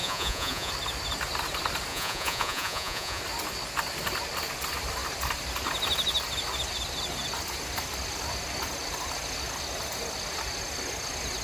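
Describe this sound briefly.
Insects chirring steadily.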